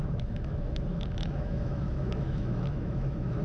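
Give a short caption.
Continuous wind buffeting on the microphone of a camera mounted on a racing road bike, over road and tyre rumble from riding at speed in a group of cyclists, with scattered short sharp clicks.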